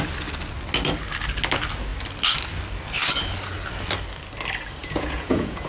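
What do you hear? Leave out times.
Soundtrack of a meeting-room scene.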